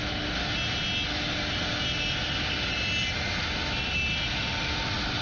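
Steady machine running noise, heaviest in the low end, with faint whining tones that come and go.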